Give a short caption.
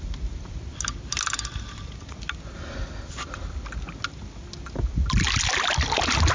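Fishing reel and tackle being worked in irregular bursts of scraping and clicking while a large wels catfish is held on the line.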